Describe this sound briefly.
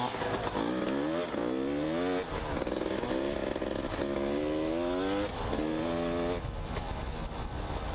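Two-stroke dirt bike engine, close to a helmet-mounted camera, revving up and down continuously as it is ridden.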